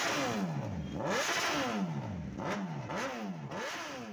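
Suzuki Hayabusa's inline-four revved repeatedly through a Brocks 4-2-1 full-system single exhaust, several quick throttle blips about a second apart, each rising sharply in pitch and falling back toward idle.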